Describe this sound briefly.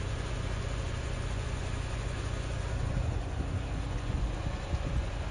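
Mercedes-Benz Atego 1530's four-cylinder diesel engine idling steadily, growing gradually louder.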